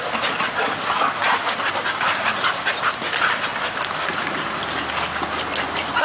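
Dogs playing on sand: scattered footfalls and scuffling, with a loud, short bark near the end.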